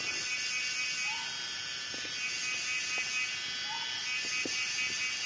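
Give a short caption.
Steady, dense insect drone of a forest.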